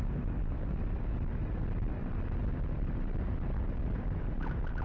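Wind buffeting the microphone of a camera on a motorcycle ridden at speed: a loud, even low rumble.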